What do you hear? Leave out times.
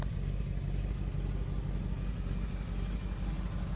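The engine of a 1985 Chevrolet C70 truck idling steadily.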